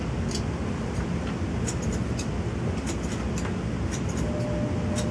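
Blending (thinning) shears snipping through hair: faint, short, irregular snips, several coming in quick clusters, over a low steady room hum.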